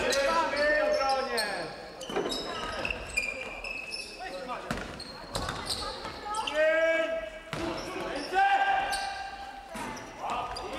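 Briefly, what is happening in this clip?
Live basketball game sound in a large gym hall: a ball bouncing on the wooden court, with players' voices calling out on court. The calls come in short bursts and sharp knocks are scattered throughout.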